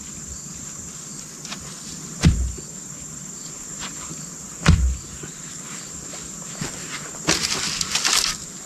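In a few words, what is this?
stake driving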